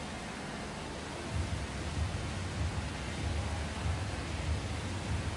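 Air rowing machine's fan flywheel whooshing steadily as it is rowed, with a low rumble that comes back about one and a half seconds in.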